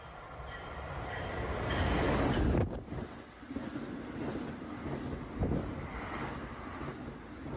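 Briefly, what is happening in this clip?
New Jersey Transit push-pull train of multilevel coaches running past along the platform.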